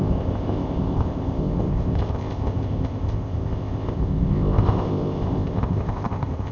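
Wind buffeting the camera microphone and knobby mountain-bike tyres rolling fast over a dirt forest trail, with scattered clicks and rattles from the bike. The rush swells about four and a half seconds in.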